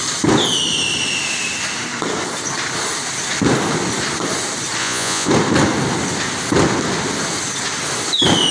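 Wire mesh production machinery running with a steady noise, broken by several sharp bangs at uneven intervals, about a second or two apart. Two of the bangs, one near the start and one near the end, are followed by a falling high whine.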